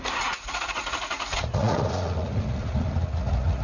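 A car engine cranked by the starter with a quick, even pulsing, catching about one and a half seconds in and then running with a steady low rumble that cuts off suddenly at the end.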